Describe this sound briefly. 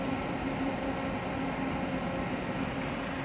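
Steady mechanical drone of idling engines and machinery.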